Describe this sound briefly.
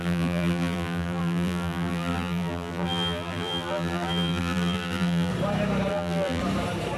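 Indistinct talking over a steady low rumble.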